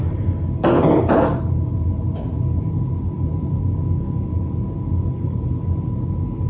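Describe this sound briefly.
A small hard ball bouncing on a hard surface, its strikes coming closer and closer together until they run into a rapid patter and die away.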